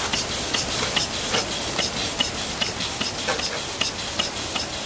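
Hand bulb pump squeezed over and over, a faint, even clicking about two to three times a second, as it pumps air into an inflatable sleeping pad to raise its pressure toward 4 to 5 PSI.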